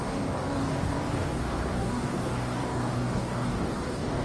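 A fishing boat's engine running steadily, a constant low hum with no change in speed.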